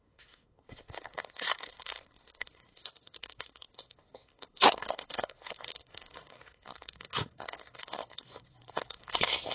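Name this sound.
card pack wrapper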